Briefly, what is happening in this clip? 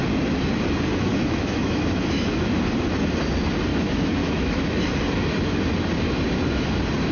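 Freight cars rolling past close by: a steady rumble and clatter of steel wheels on the rails, unbroken as tank cars, a covered hopper and boxcars go by.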